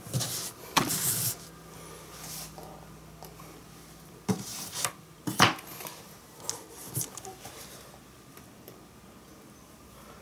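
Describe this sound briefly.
Scattered handling noises: short clicks, taps and rustles as the endoscope cable is moved about and the iPad is touched.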